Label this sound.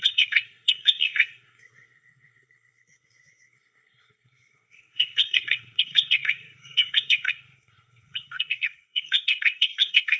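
bulbul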